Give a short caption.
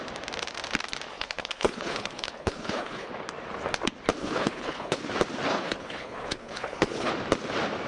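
Fireworks display: aerial shells and cakes firing and bursting in a continuous barrage, many bangs and pops in quick succession, growing denser in the last part.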